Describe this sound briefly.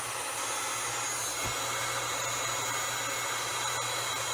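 Embossing heat tool running steadily, a constant blowing whir with a thin high whine, held under a card to melt clear and silver embossing powder.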